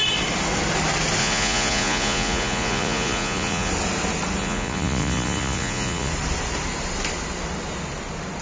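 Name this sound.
traffic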